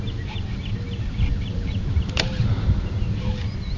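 Low rumble of wind and handling on the microphone, with a run of quick high chirps in the first two seconds and one sharp click about two and a half seconds in.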